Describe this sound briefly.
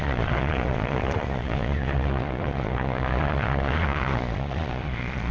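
Wind buffeting the microphone over choppy water from an open skiff, a steady rough rush with a few faint clicks.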